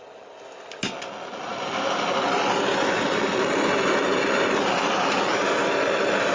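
Handheld gas torch: one sharp igniter click a little under a second in, then the flame burning with a steady hiss that builds over about a second and holds.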